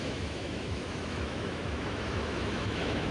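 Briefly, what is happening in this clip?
Ocean surf washing on a sandy beach, with wind buffeting the phone's microphone; the rushing noise swells and eases in waves.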